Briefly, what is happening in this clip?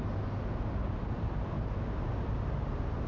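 Steady low rumble of outdoor ambient noise, slowly growing a little louder.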